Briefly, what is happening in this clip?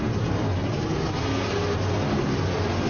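Several stock half-ton pickup trucks' engines running in a demolition derby, a continuous loud drone that rises and falls a little without a clear crash.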